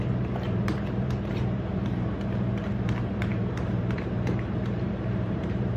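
Metal spatula tapping and scraping on the metal cold plate of a rolled-ice-cream station, a string of short irregular clicks, over a steady low machine hum.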